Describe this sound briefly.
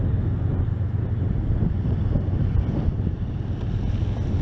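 Diesel locomotives at the head of a loaded coal train approaching slowly, their engines running with a steady low drone, while wind buffets the microphone.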